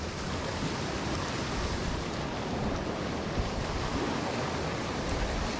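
Rushing white-water river rapids: a loud, steady rush of churning water, with wind buffeting the microphone.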